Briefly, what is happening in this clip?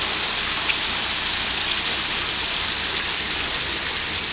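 Water rushing steadily into a canal lock chamber as the lock fills.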